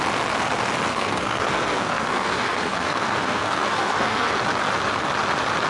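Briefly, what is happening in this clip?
Steady rain falling on a river's surface, an even, unbroken hiss.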